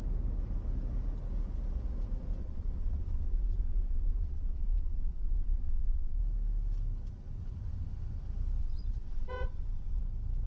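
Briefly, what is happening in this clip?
Peugeot 406 driving, a steady low road and engine rumble.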